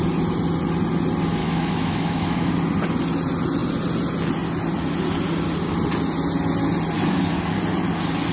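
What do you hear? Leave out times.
Hidromek HMK300LC-3 crawler excavator's diesel engine running steadily under work load, a continuous low drone with a broad rushing noise over it and small shifts in pitch now and then.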